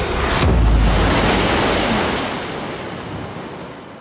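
A person plunging into a lake from height: a sudden heavy splash with a deep thud about two-thirds of a second in, then rushing spray and water that slowly fades away.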